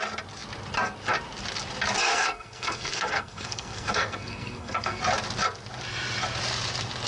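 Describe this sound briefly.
Irregular scuffs and light clicks of handling as an oil pan is moved up under the engine, over a faint steady low hum.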